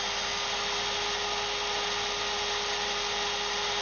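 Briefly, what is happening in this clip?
Variac-controlled electric drill spinning a small generator up to speed.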